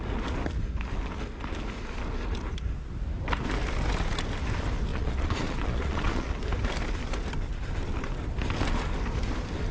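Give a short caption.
Fast mountain-bike descent heard on an action camera: wind buffeting the microphone, with tyres crunching over dirt and gravel and the bike rattling over bumps.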